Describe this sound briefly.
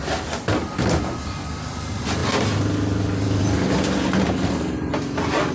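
Handling noise from the recording device being carried around the stacked equipment: rubbing and clothing rustle over a low rumble, with several sharp clicks and knocks scattered through.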